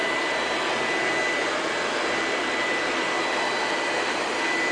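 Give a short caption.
Liectroux Q5 robot vacuum cleaner running: a steady whir from its suction fan with a thin, steady high whine over it.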